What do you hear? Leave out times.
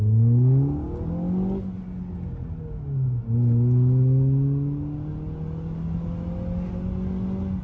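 Toyota Corolla hatchback's four-cylinder engine through a Remark cat-back exhaust, heard from inside the cabin while accelerating.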